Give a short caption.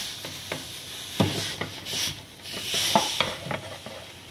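Freshly roasted peppers sizzling on the hot plate of a G3 Ferrari pizza oven.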